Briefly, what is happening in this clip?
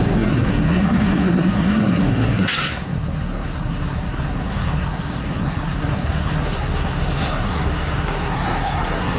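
Fire engine's diesel engine running with a low rumble as it pulls out.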